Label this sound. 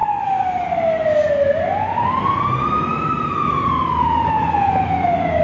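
siren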